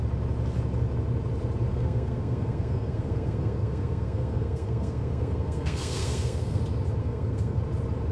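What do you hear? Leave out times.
Cummins ISL9 inline-six diesel engine of a NABI 40-SFW transit bus idling steadily.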